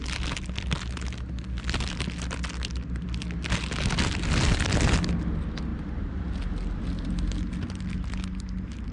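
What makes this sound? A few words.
plastic wrapper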